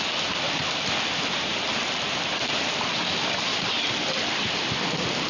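Heavy rain falling on wet pavement: a steady, even hiss with scattered sharp ticks of drops.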